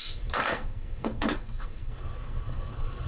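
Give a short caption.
Irregular metal clinks and knocks from a steel crankshaft's flywheels being turned on centres and tapped with a flat metal bar to true them, in a few clusters, over a steady low hum.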